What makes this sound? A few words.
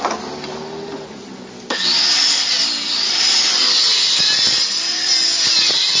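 power saw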